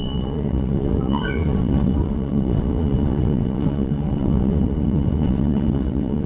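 Hakone Tozan Railway electric train running, heard inside the car as a steady rumble of wheels on rail. Short high wheel squeals come near the start and again about one and a half seconds in.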